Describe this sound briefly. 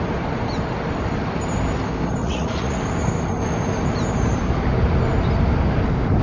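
Scania K360 coach's diesel engine running as the coach pulls slowly up and turns in.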